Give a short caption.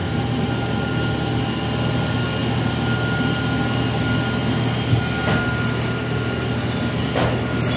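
A dog nosing at a glass mason jar.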